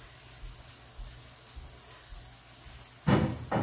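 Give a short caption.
Ground turkey and pork frying in a stainless-steel skillet with a soft, steady sizzle. A wooden spoon now and then scrapes and knocks against the pan.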